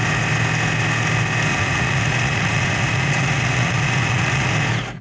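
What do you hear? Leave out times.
Usha Janome Dream Stitch electric sewing machine running steadily, its motor whining as the needle sews decorative stitch pattern G into fabric.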